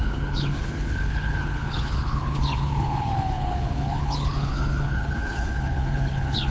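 A siren wailing, its pitch rising and slowly falling in two long sweeps, over a steady low hum. Short high chirps sound several times.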